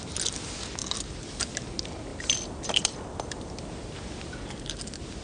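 Revolver being reloaded by hand: cartridges clink and the gun clicks in a scatter of small metallic sounds, over a steady background hiss.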